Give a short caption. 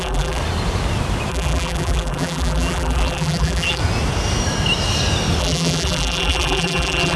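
Electric ducted fan of a 75 mm HSD Viper Jet RC model whining in flight.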